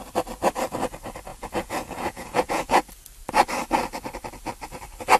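Pencil sketching on paper: a rapid series of short scratching strokes in two runs, with a brief break a little past halfway.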